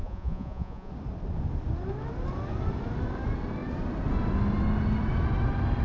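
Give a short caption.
Trike pulling away and getting up to speed.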